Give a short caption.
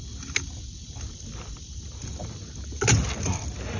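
Pliers clinking against the hooks of a popper lure as they are worked out of a largemouth bass's mouth.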